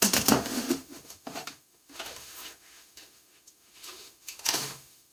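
Rustling and clattering as a freshly cured carbon fiber plate and a glass pane are lifted and handled, in a few separate bursts, the loudest about half a second in.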